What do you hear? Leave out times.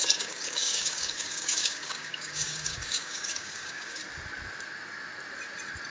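Soaked rice sliding off a glass bowl and pouring into a pot of bubbling stock.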